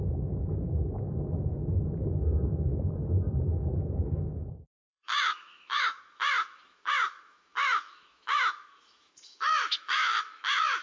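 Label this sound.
rook, lion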